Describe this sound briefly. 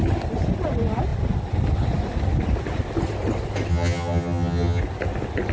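Indistinct voices of people talking outdoors over a steady low rumble.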